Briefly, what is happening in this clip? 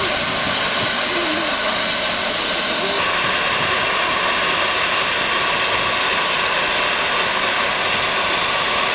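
Steady hiss of steam from a standing metre-gauge steam locomotive.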